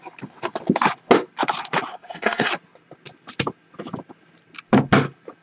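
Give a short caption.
Hands opening a box of trading-card packs.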